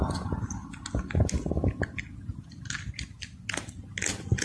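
Egyptian Mau cat chewing dry food eaten from a person's palm: irregular crunches and clicks, the loudest near the end.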